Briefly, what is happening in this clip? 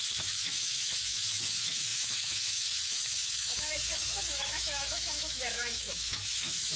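Sliced onions sizzling steadily as they fry in oil in a stainless steel pan. A spoon stirs them, with a few light knocks against the pan.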